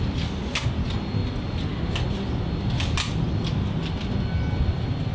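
Manfrotto befree travel tripod being collapsed and folded: scattered sharp clicks and clacks of its leg sections sliding shut and its catches being handled, over a steady low background rumble.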